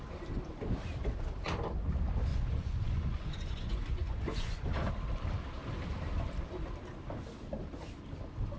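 Low steady rumble of the boat's Mercury outboard motors running at trolling speed, mixed with wind on the microphone, with a few brief knocks and clicks scattered through it.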